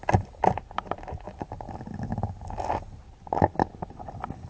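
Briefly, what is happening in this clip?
Muffled underwater knocks, clicks and scrapes picked up by an action camera in its housing, as a freediver's speargun and gloved hand work against rock.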